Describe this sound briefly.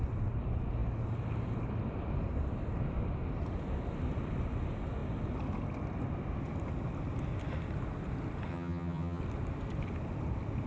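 Steady rush of water pouring out of a concrete spillway culvert and churning in the pool below, with wind buffeting the microphone.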